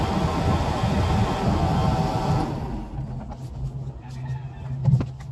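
Crane engine heard from inside the operator's cab, running loud and steady, then dropping to a lower steady hum about two and a half seconds in, with a couple of knocks near the end.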